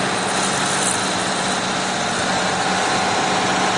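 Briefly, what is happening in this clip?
Steady, unchanging mechanical drone with several held tones, the kind made by a running engine or heavy machinery.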